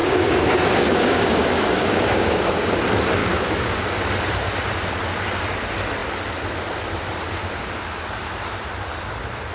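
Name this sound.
train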